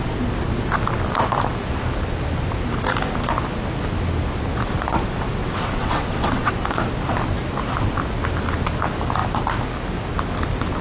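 Plastic pocket pages of a trading-card binder crinkling and clicking as they are handled, in irregular scattered crackles.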